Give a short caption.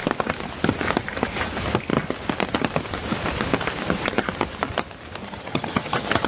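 Rain falling.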